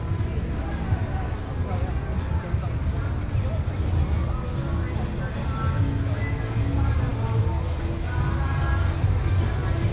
新崛江商圈, Kaohsiung City - Shopping district
Walking through the shopping district